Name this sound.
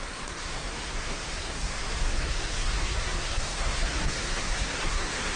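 wind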